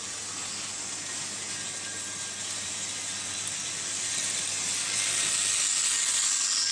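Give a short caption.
Märklin H0 model trains rolling over metal M-track: a steady hissing rattle of small wheels on the rails over a low, even electrical hum.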